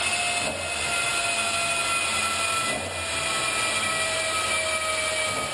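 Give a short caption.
Mk1 Ford Cortina race car running loud and steady on a rolling road, its driven wheels spinning the dyno rollers. A whine falls slowly in pitch throughout.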